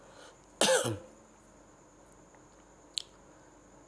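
A man gives one short cough to clear his throat, about a second in. A faint click follows near the end.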